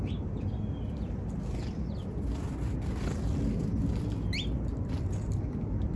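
Small birds giving a few short, high chirps, the clearest a pair about four seconds in, over a steady low rumble.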